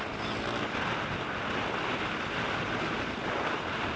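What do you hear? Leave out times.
Dirt bike engine running under way, its revs rising and falling as the bike is ridden.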